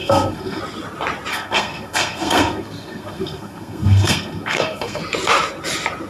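Light, scattered clicks and knocks of kitchen items being handled, about a dozen spread over several seconds.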